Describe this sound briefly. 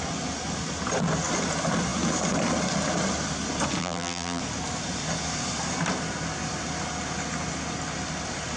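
Diesel engines of a dump truck and a CAT 320D2 hydraulic excavator running steadily, with several sharp clunks of the excavator's bucket working in broken rock.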